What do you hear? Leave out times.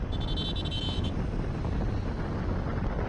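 Wind rushing over the microphone of a Bajaj Pulsar 150 at highway speed, about 65–70 km/h, with the motorcycle's single-cylinder engine and road noise running steadily underneath.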